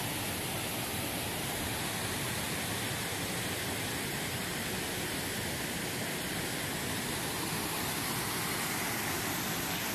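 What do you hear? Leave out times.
Mountain stream cascading over granite ledges and small waterfalls, a steady rushing of water whose tone shifts slightly a couple of times.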